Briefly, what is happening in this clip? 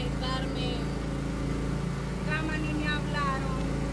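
People talking in Spanish over a steady low machine hum that runs without a break.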